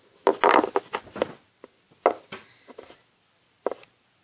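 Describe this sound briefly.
Handling noise from small plastic toy figures being picked up and moved, with the camera being moved as well. It comes as scattered clicks and knocks.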